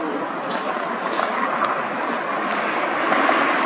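Street traffic noise, with a vehicle passing close that swells toward the end and falls away.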